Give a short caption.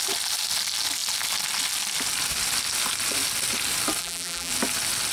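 Garlic and onion sizzling in hot oil in a pan as they are sautéed, with a spatula clicking and scraping against the pan as it stirs.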